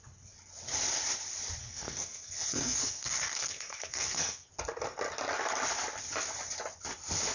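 Plastic shopping bag rustling and crinkling as items are handled, in irregular bursts that start about half a second in and are loudest around the middle.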